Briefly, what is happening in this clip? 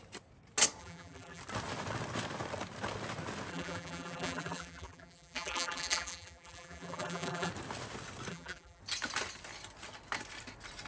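Lumps of Devil's Competition XL lump charcoal clinking and knocking together as they are taken from the bag and dropped into a Pit Barrel Cooker's charcoal basket, with the bag rustling between them. A few sharp, glassy clinks stand out among the rest.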